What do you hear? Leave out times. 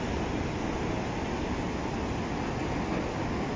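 Steady rushing of a swollen, muddy river in flash flood after a cloudburst, a dense, unbroken wash of water noise.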